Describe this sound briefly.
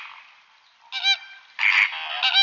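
A flock of flamingos calling, several birds at once, in bursts of repeated calls with short pauses between them.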